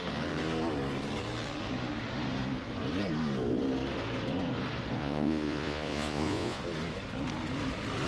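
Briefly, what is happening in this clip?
Several dirt bike engines revving and changing pitch over one another.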